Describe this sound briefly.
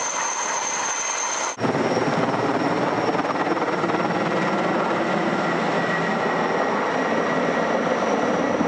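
Erickson Air Crane (Sikorsky S-64 Skycrane) twin-turbine heavy-lift helicopter hovering low over water: steady rotor and turbine noise with a high-pitched turbine whine.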